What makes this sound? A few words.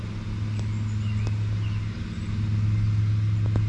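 lawn mower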